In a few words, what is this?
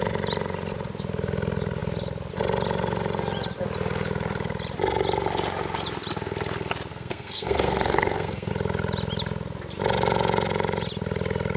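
big cat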